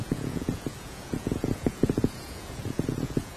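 Stomach gurgling picked up close by a lapel microphone clipped to the chest: irregular low gurgles and bumps in short clusters.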